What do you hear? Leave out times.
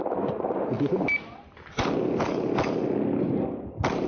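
Rapid pistol fire from a custom open-division race pistol chambered in .38 Super: about nine sharp shots, mostly in quick pairs.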